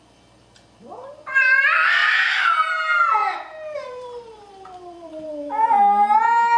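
Cat caterwauling, the drawn-out threat yowl of a cat in a standoff with another cat. A long wavering yowl begins about a second in and slides slowly down in pitch. A second loud yowl follows near the end.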